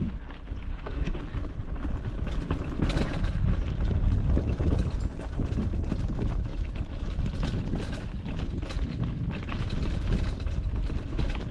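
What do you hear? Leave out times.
Wind buffeting a GoPro microphone during a fast bicycle descent on a rough trail. The bike has no suspension, so the frame and parts rattle with constant irregular clicks and knocks over the bumps, and the tyres rumble on the dirt.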